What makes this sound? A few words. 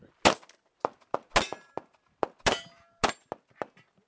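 pistol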